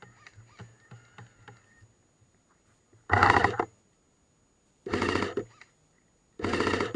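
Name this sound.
airsoft gun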